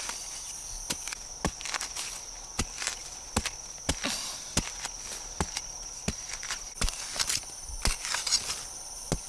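Machete blade chopping into soil in sharp, irregular strikes, about one a second, as the ground is dug up.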